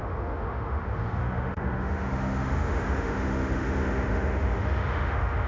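Boeing 737 jet airliner landing: a steady engine rumble, with a cluster of steady engine tones and a hiss coming in about one and a half seconds in and fading near the end.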